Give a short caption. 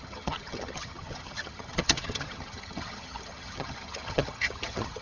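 Steady low rumble of a fishing boat on open water, with wind on the microphone. Over it come several sharp knocks and clicks as gear is handled at the stern.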